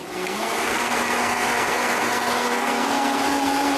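High-powered blender starting up about half a second in and running steadily as it purees a full jar of tomato gazpacho, its motor pitch edging slightly higher near the end.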